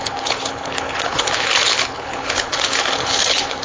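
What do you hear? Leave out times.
Scissors snipping holes in folded parchment paper, with the paper crinkling between cuts: a run of small sharp clicks and rustles.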